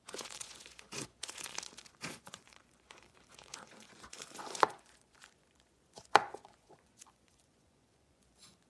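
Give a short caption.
Fingers poking, pulling and stretching a thick slime in a plastic tub, giving a run of short crackling, tearing sounds.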